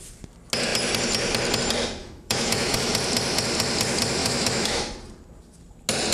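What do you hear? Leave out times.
A hammer striking a brass punch in quick, rapid taps to drift the front sight out of the dovetail of a Smith & Wesson M&P Shield slide. The taps come in three runs of fast, even strikes.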